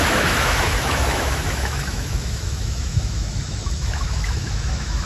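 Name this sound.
ocean waves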